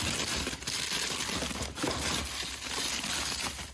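Plastic packaging of frozen food crinkling and rustling as packages are shuffled around inside a chest freezer, with one sharp knock about one and a half seconds in.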